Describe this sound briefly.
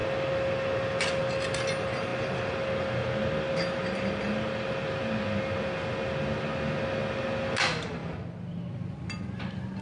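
Inverter MIG welder switched back on and running with a steady whine.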